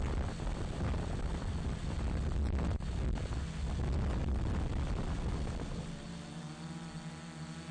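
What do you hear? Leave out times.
A small camera drone's electric motors and propellers whining steadily at one pitch.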